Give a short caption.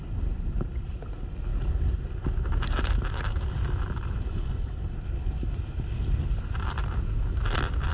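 Wind buffeting the microphone in a constant low rumble while a windsurf board under sail moves through the water.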